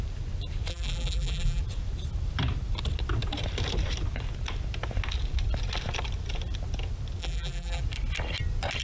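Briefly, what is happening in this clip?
Scattered light clicks and taps from fishing gear being handled on a kayak, over a steady low rumble.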